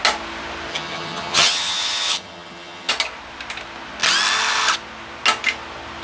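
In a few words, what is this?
impact driver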